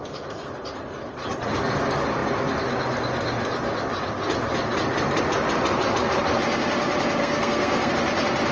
small motor boat in river hooghly of west bengal carrying passenger and other things.